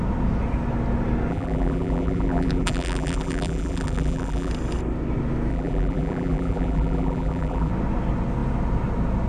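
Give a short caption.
Steady road and engine rumble heard from inside a moving car's cabin.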